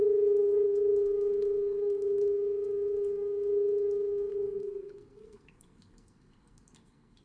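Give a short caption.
Flute-like wind instrument holding long, nearly pure notes.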